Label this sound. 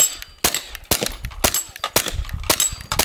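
gunshot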